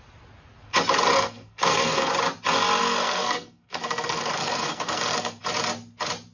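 Cordless impact driver driving long deck screws through a wooden floor joist into a blocking piece, in several runs of about a second each. The last runs are short bursts near the end.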